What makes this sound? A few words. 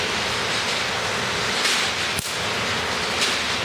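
electrical discharge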